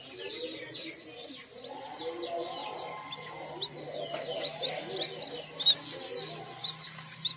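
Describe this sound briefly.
Day-old kampung chicks peeping in the nest: many short, high, falling peeps, on and off throughout. A lower continuous babble runs underneath, with a couple of sharp clicks.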